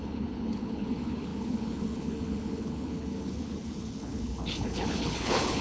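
Hydraulic excavator's diesel engine running steadily as it swings a loaded bucket. About four and a half seconds in, a bucketful of crushed stone pours into the steel bed of a tipper truck in a loud rushing spill.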